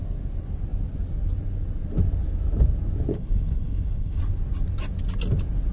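Low, steady rumble of a car's cabin while it idles and creeps in slow traffic, with a few dull thumps and scattered light ticks and taps, most of them in the second half.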